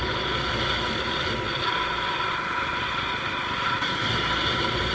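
Motorcycle running at a steady cruising speed: an even engine drone over a low rumble, without change in pitch or level.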